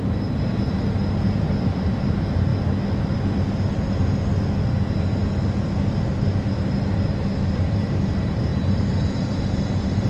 Night drones, insects, distant voices.
Telinga Parabolic stereo mic. Dat recorder